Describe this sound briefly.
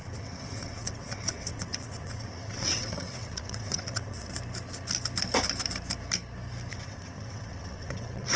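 A small pointed tool scraping and clicking in a circuit board's solder-filled through-hole as it is reamed out.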